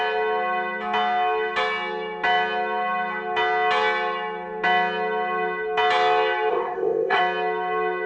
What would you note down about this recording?
The Isières two bells ringed manually in the bell tower.